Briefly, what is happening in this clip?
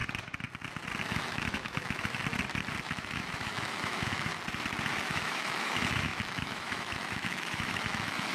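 Neon Peacock Tail firework fountain spraying sparks.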